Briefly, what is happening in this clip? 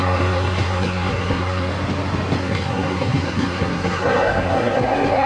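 DE10 diesel locomotive hauling passenger coaches.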